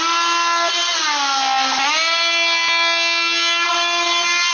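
Corded oscillating multi-tool running and trimming through fibreglass-covered wooden deck at a kayak's stem: a steady high whine whose pitch sags briefly under load about one and two seconds in, then begins to fall near the end as the tool is switched off.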